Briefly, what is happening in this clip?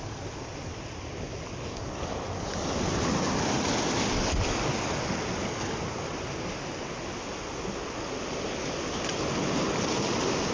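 Surf breaking and washing over shoreline rocks, swelling and easing.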